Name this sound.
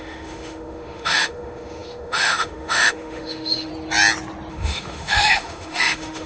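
magpie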